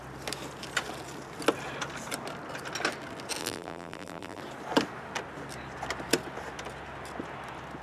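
Irregular clicks and knocks as an old RV window frame is pried and worked loose from its wall opening, the loudest a little past four and a half seconds in.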